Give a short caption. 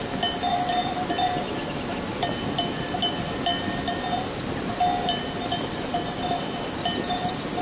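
Bells on a grazing sheep flock clinking and tinkling irregularly and without pause, several ringing tones overlapping.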